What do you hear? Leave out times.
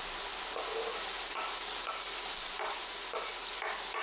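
Diced onion and courgette frying in olive oil in a pan, sizzling steadily while a utensil stirs them, with repeated short knocks and scrapes against the pan.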